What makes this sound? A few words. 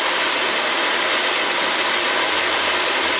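blowtorch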